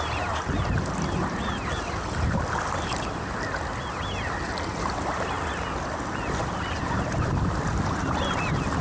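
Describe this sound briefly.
Waterfowl on a lake calling continuously, many short overlapping calls, with low gusts of wind rumbling on the microphone.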